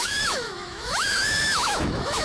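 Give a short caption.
Cinelog 35 cinewhoop's brushless motors.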